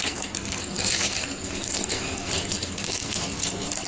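Plastic packet of table tennis balls crinkling as it is cut open with scissors: a run of irregular crackles.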